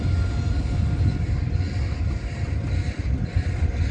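Freight train's boxcars rolling slowly past, a steady low rumble of steel wheels on the rails.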